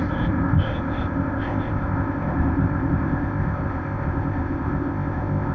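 Steady in-cabin road noise of a Porsche Cayenne S at highway speed on a snow-covered road: a low rumble of tyres and drivetrain with an even hiss over it.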